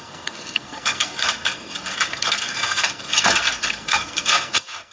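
Small metal carburetor parts being handled and fitted by hand: a quick run of light scrapes and clicks, ending in a sharp click near the end.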